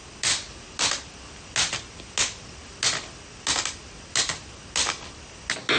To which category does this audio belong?
Sound effects > Human sounds and actions